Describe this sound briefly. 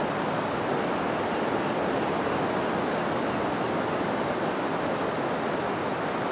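Steady rushing of ocean surf mixed with wind noise.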